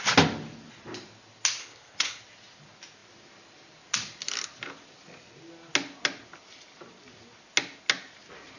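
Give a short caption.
Irregular metallic clinks, clicks and knocks of tools and caliper parts being handled at a workbench during a motorcycle brake caliper rebuild.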